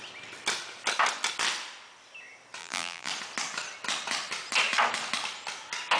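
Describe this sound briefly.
Paintball markers firing.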